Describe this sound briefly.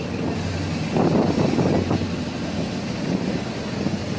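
Car engine running at low speed with a steady hum and road noise.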